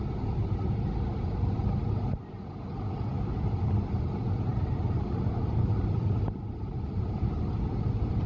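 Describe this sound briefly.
Zamperla motorbike coaster train running along its steel track, a steady low rumble.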